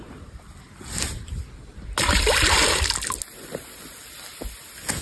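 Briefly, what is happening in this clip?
Bass being released into a pond: water sloshing as a fish splashes in the shallows at the bank.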